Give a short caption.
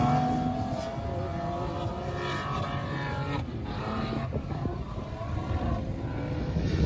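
Four-wheel-drive SUV engine revving hard under load as it climbs a steep sand dune.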